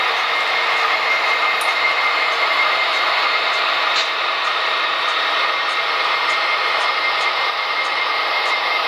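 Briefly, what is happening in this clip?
HO-scale model diesel locomotives running together in a consist, their onboard sound units playing diesel engine sound as a steady running noise.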